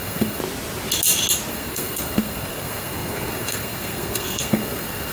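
Small steel ball bearings clicking and rattling against the clear plastic walls and green maze of a 1993 Chadwick Miller Mind Teaser dexterity cube as it is tilted by hand. Scattered sharp clicks, the loudest little cluster about a second in, then single clicks every second or so.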